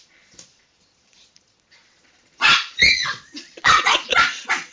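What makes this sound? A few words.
dog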